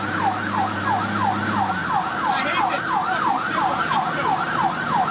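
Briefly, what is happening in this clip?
Fire truck siren on a fast yelp.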